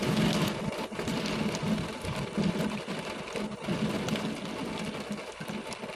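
Steady rain pattering, with many quick drop taps close by.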